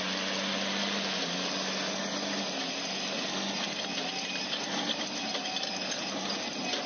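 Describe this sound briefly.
New Holland T6070 tractor's six-cylinder diesel engine running steadily while pulling a New Holland BB 890 Plus big square baler.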